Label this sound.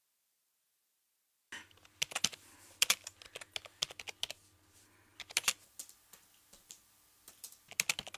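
computer keyboard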